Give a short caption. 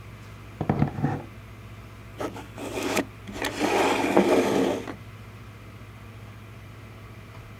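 Short bursts of hard plastic rubbing and knocking as a 3D-printed plastic gearbox model is handled.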